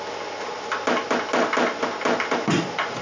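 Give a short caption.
Small screwdriver turning a mounting screw through a graphics card into a full-cover GPU water block: faint.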